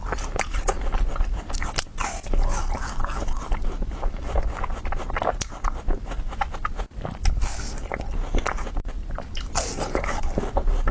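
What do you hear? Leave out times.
Close-miked biting and chewing of frozen ice cream bars, with many sharp crunching bites.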